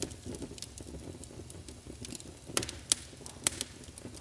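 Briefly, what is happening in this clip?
Fire crackling: irregular sharp pops and snaps over a steady low background.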